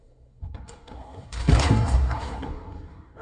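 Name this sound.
letterbox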